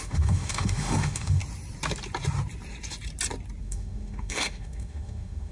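Plastic water bottle being handled and its screw cap twisted: a scraping rustle at first, a few soft knocks, then scattered small clicks.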